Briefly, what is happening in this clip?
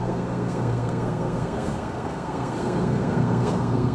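Electric gearmotor of a stainless steel ribbon blender driving its slow ribbon agitator, running empty with a steady hum.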